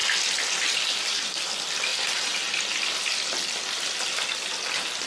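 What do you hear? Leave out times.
Flour-dredged chicken legs deep-frying in hot oil in a cast-iron skillet: a steady sizzle with fine crackling as the pieces go into the oil.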